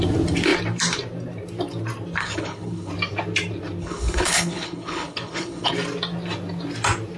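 A spoon stirring thick, creamy sauce in a porcelain sauce boat, with irregular light clicks and taps against the china. A low steady hum stops about half a second in.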